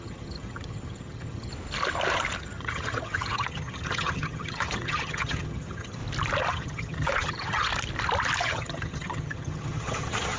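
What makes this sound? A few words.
water splashing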